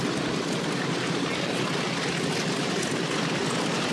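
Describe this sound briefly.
Piston engines of WWII warbirds running on the ramp: a steady, dense drone with propellers turning. Voices talk faintly in the background.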